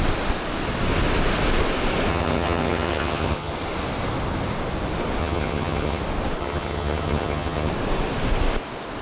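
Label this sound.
ocean surf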